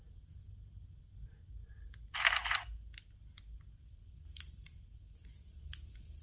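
CS06 body camera playing its shutter sound once, a short sharp burst about two seconds in, with faint clicks of its buttons being pressed.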